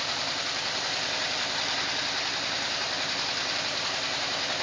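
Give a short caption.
Single-cylinder stationary diesel engine running steadily, driving a vertical band sawmill as it rips a wooden beam lengthwise. The noise is loud and continuous, and its upper hiss changes a few times as the cut goes on.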